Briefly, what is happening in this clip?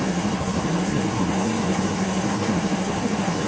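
Detroit Diesel engine running a circular sawmill at a steady pitch.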